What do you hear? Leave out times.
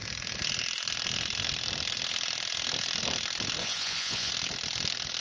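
Cordless impact wrench running M24 Hardlock nuts onto the bolts of a rail fishplate joint.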